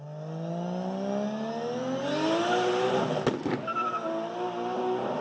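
A car engine accelerating, its pitch climbing steadily for about three seconds, then a sharp click and a short tyre squeal.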